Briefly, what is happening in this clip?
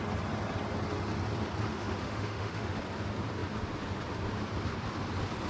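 Steady rushing of a clear mountain stream cascading over rocks in a chain of small waterfalls.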